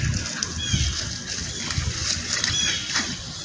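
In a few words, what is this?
dog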